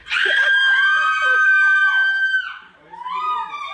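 A woman screaming in shock: one long high scream of about two seconds, then a second, shorter scream near the end.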